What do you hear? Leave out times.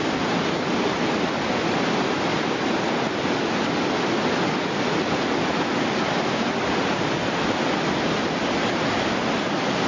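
Waterfall rapids pouring over broad rock slabs: a loud, steady rush of white water with no let-up.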